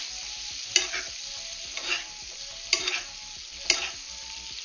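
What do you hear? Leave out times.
A cauliflower steak sizzling in a frying pan while it is basted with a metal spoon, the spoon clinking and scraping against the pan over and over.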